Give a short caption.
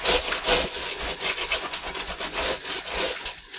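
Vegetable brush scrubbing the rough skin of a pineapple in quick, even back-and-forth strokes, with tap water running over it.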